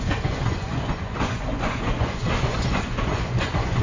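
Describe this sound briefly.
Passenger coaches of an Indian Railways express train rolling past at speed: a steady low rolling noise with wheels clicking over rail joints throughout.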